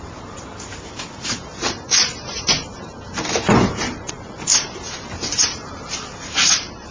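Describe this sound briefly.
Scattered clicks, knocks and rubbing as the motorcycle seat is handled.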